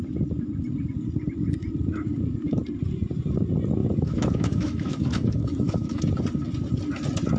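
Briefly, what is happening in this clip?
Steady low rumble of a moving vehicle riding over a rough road, mixed with wind buffeting the microphone, holding at an even level throughout.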